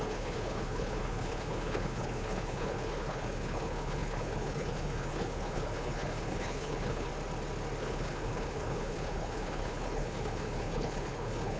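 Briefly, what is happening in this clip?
Engine of the 1981 GDR-built passenger ferry running steadily underway, an even, loud drone heard from the bow deck.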